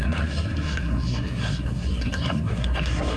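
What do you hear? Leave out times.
Scattered small clicks and scrapes of hand work on fuel hoses and fittings at a truck's fuel selector valve, over a steady low rumble.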